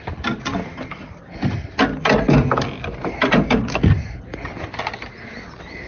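A run of knocks and rattles, loudest about two and three and a half seconds in, over a faint steady high tone.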